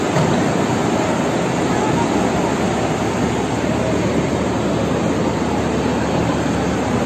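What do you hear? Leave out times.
Steady rushing of muddy floodwater pouring down a street.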